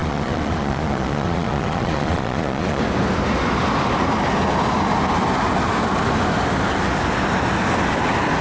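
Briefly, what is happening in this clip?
Freight train of tank cars rolling over a steel girder bridge: steady noise of wheels on rail.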